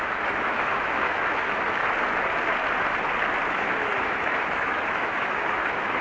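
Tennis crowd applauding steadily after the match-winning point.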